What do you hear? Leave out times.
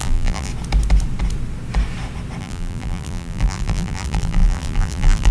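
Stylus scratching and tapping on a drawing tablet as words are handwritten, in many short strokes, with soft low thuds of the hand on the surface.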